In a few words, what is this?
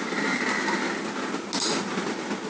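computer mouse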